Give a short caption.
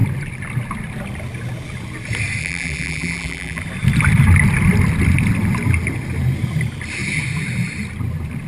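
Scuba diver breathing through a regulator underwater.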